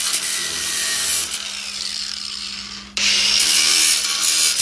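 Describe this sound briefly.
Small electric angle grinder with a sanding disc running with a steady motor hum, its disc scraping and rubbing over a plastic bumper as it grinds down a cracked area held with heat staples.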